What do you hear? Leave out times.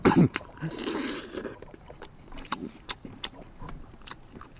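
Close-up eating sounds: chewing and lip-smacking with short clicks as barbecued duck meat is pulled off the bone and eaten by hand.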